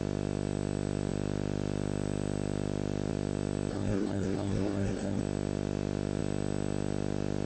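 Steady electrical buzz-hum with many overtones, a thin high whine and tape hiss, unchanging in level: the noise floor of a VHS tape's audio track playing under a silent warning screen.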